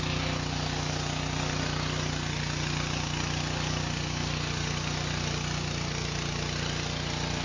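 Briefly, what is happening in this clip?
Ferrex petrol pressure washer's engine running steadily, with the hiss of the high-pressure water jet on paving.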